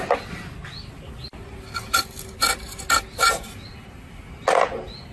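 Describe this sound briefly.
Metal parts of a dismantled small four-stroke engine and a steel hand tool clinking and knocking together as they are handled: a dozen or so irregular sharp clicks.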